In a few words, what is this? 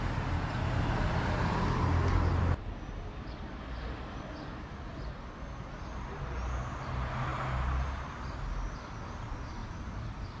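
train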